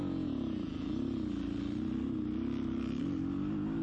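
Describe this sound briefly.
Off-road motorcycle engine running hard.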